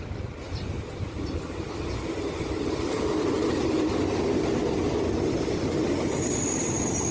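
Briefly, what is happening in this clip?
Passenger train pulling into a station.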